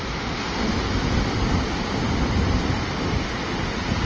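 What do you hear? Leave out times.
Ocean surf breaking and washing up on a sandy beach.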